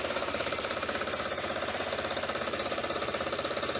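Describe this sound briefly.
Yanmar engine driving a 3 kVA generator, running with a steady knocking beat.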